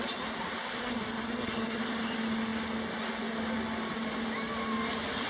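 Steady low drone from the lake freighter American Century as it passes close by, one unchanging tone over a constant rumbling wash.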